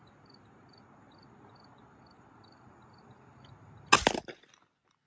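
One shotgun shot about four seconds in, a sharp blast with a short trailing echo, fired at a passing dove. Before it there is only a faint outdoor background with a soft regular ticking.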